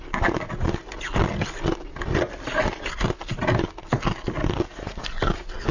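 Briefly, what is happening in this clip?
Close-miked chewing and crunching of powdery, slushy shaved ice: a dense, irregular run of crisp crunches, with a spoon scraping the ice in a plastic tub.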